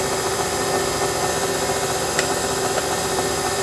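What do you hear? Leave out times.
Steady whir and hum of a small electric motor running at constant speed, with a faint click or two.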